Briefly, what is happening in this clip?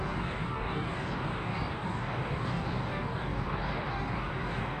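Diesel locomotive running with a steady, deep engine hum.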